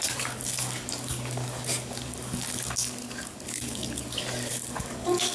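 Wet eating sounds of people eating rice and curry with their hands: irregular smacking, squelching clicks of chewing and of fingers mixing food on plates, over a steady low hum.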